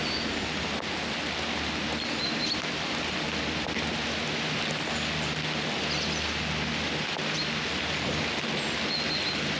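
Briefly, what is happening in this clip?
Ambient background: a steady hiss with a low hum, a few faint high chirps, and a handful of sharp isolated clicks.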